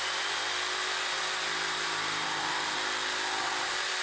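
Electric jigsaw running steadily, its blade cutting through the plastic handle of a toilet brush.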